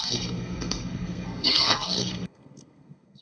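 Background-noise layer separated out of the Yanny/Laurel recording, played back: a low steady fan hum with hiss over it. The hum drops out briefly just after the start and cuts off about two seconds in.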